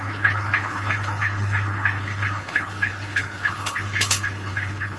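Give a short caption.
OO gauge model train running on the layout.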